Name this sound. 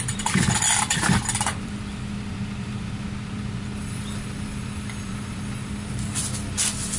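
brush cutter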